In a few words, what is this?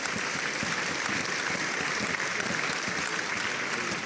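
applause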